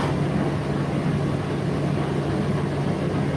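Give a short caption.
Indesit IDC8T3 condenser tumble dryer running over an hour into a full drying cycle: a steady motor and fan hum with a low even tone and the rush of air.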